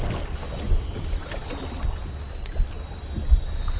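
Wind buffeting the microphone on an open boat at sea: a low rumble with gusts that peak a few times, along with faint small clicks from hands working the bait and elastic.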